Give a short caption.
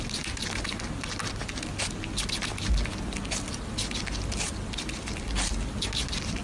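Eurasian red squirrel gnawing and chewing a slice of apple: faint, quick, crisp little bites and crunches.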